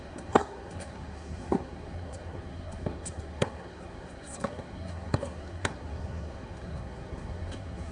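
Tennis balls struck by rackets and bouncing on a hard court during a doubles rally: a serve about half a second in gives the loudest pop, followed by more sharp pops roughly every second as the ball is hit back and forth, over a low background hum.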